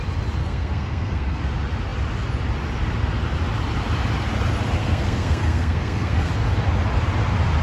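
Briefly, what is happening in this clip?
Double-stack intermodal container cars rolling past on the rails in a steady low rumble.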